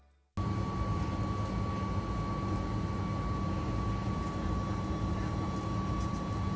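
Jet airliner cabin noise as heard from a window seat while climbing out after takeoff. The engines make a steady rumble with a thin, steady whine over it. It starts suddenly about half a second in and cuts off just before the end.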